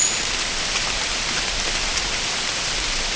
neoscenes: Blue Mountains in the rain